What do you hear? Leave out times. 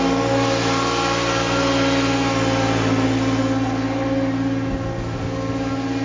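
Engine of a 2018 Encore Rage 32-inch stand-on zero-turn mower running at a steady speed as the mower drives past. It grows louder as it approaches.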